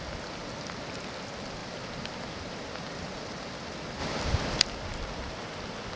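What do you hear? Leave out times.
Steady hiss of water.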